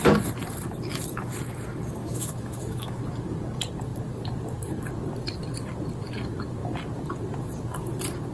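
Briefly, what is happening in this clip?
Popcorn being chewed with the mouth close to the microphone.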